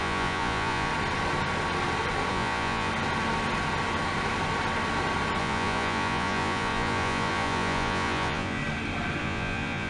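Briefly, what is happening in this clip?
Flowing-water ultrasonic cleaning tank running: steady hum of the circulation pump with water pouring and churning into the stainless tank.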